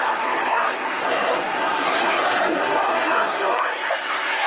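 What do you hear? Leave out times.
A field of dirt-track modified race cars running around the oval, their engines revving and lifting in many overlapping rising and falling tones.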